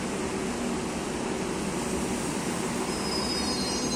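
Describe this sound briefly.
Madrid Metro 2000B-series electric train pulling out of an underground station.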